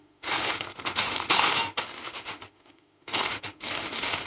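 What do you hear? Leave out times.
Clear plastic packet crinkling and rustling in the hands as it is opened, in irregular bursts with small clicks.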